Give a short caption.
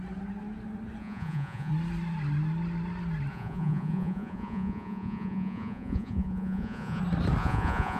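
Drift cars sliding in tandem: engines held at high revs, the pitch repeatedly dropping and climbing as the throttle is worked, with tyres screeching throughout.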